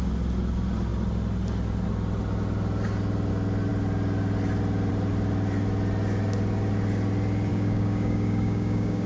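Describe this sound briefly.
Turbocharged LS V8 of a 1969 Camaro running at a steady pitch while cruising, heard from inside the car, a deep drone with road noise.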